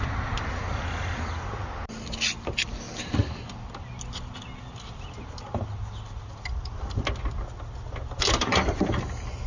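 Hands and tools working on car engine-bay parts: scattered clicks and knocks of metal being handled, with a louder cluster of knocks about eight seconds in.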